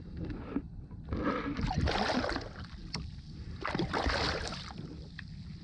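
Water splashing and sloshing against a kayak's side as a small smoothhound shark is let go and thrashes its tail at the surface, in two bursts about a second in and about three and a half seconds in, the first the louder.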